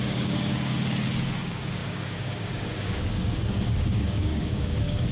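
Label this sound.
vehicle engine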